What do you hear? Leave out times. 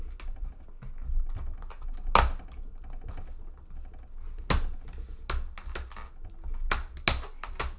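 Bottom access panel of a Dell Latitude E7470 laptop being pressed and worked back into place by hand.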